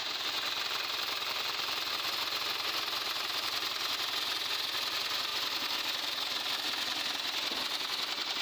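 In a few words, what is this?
diesel engine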